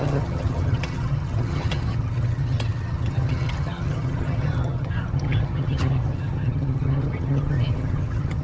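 Steady low wind rumble on the microphone of a moving bike-mounted action camera, with faint, scattered voices in the background, most noticeable near the end.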